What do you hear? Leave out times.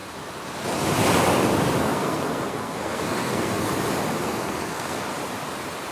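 Ocean waves breaking on a beach.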